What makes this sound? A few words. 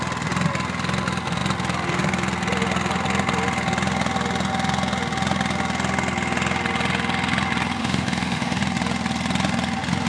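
UTV engine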